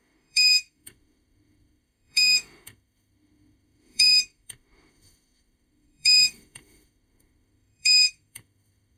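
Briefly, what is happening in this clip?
Battery spot welder beeping as it fires weld pulses onto 18650 cells.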